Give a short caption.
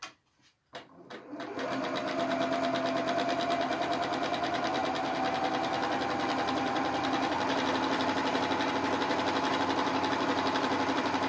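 Janome sewing machine free-motion stitching over handwritten lettering. After a few faint clicks.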